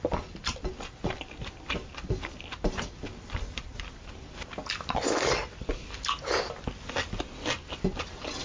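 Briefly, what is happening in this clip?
Close-up eating sounds of a man chewing and biting food, with many small wet clicks and a few louder crunchy bites.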